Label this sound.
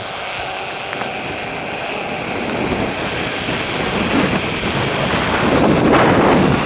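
wind noise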